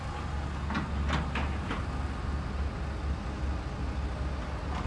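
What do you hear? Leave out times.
Steady low rumble like a heavy truck engine running, with a few short hisses and clicks scattered through it.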